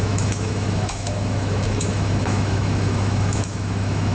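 Computer mouse and keyboard clicks: about eight sharp clicks, several in quick pairs, over a steady low hum.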